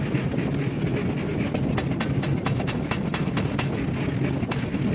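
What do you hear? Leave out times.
Power forging hammer striking a red-hot steel block, a dense, steady clatter of rapid sharp knocks over loud machine noise.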